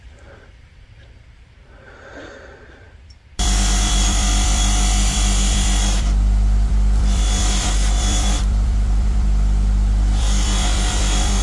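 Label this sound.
bench grinder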